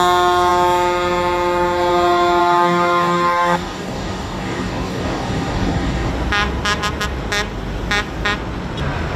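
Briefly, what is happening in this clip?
Tractor horns honking in protest: long held blasts at a few different pitches.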